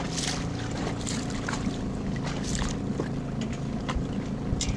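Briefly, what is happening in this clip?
A boat's motor running low and steady at slow speed, with wind on the microphone and occasional light clicks and knocks.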